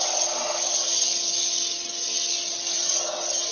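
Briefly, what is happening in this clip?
A small piece of wood sanded against a large sanding disc spinning on a woodturning lathe.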